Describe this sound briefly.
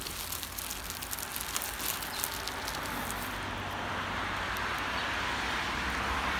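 Road traffic.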